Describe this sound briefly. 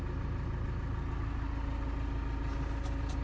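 Claas Axos 340 tractor's four-cylinder diesel engine idling steadily, heard from inside the cab.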